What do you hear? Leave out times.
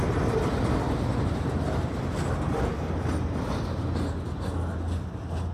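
A diesel-hauled freight train of a covered hopper and boxcars rolling past slowly, with a steady low engine hum as the locomotives pull it uphill and the wheels rumbling on the rails.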